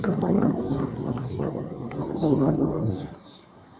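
A loud rushing outdoor noise in two swells that cuts off suddenly near the end. Over it a bird sings short runs of quick, high chirps.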